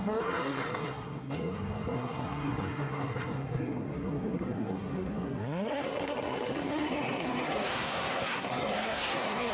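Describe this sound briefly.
Turbocharged Toyota Supra drag car's straight-six revving up and down in blips.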